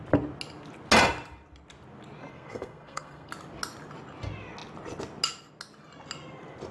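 Clinks and clatters of a stainless steel plate and a ceramic bowl being handled, with a metal knife scraping the inside of the bowl. One loud clatter with ringing comes about half a second in, and another strong clink a little past the middle.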